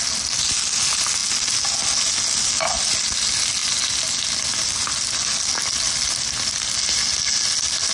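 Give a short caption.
Breakfast sausage patties sizzling steadily in hot fat in a frying pan, with a few light clicks of a metal slotted spatula against the pan as the patties are turned.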